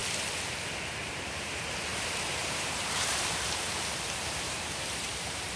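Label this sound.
rain ambience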